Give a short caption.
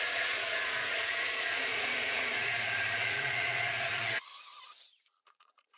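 Angle grinder cutting through flat steel bar.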